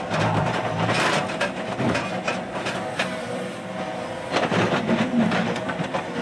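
Yanmar mini excavator running with a steady engine and hydraulic hum while its steel bucket scrapes and knocks against rock in the pit, with sharp clanks about a second in and again past halfway.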